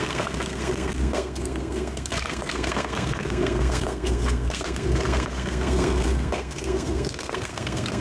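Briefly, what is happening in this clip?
Gym chalk blocks being crushed and crumbled in the hands: a continuous dense crunching and crackling of breaking chalk.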